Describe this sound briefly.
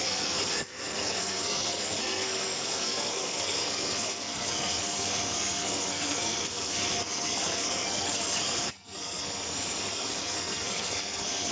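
Electric arc welding on steel.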